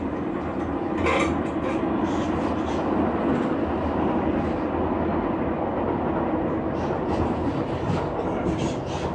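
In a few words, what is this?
tool knocks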